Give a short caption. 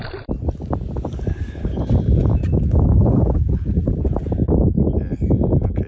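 Wind on the microphone and water sloshing around a boat.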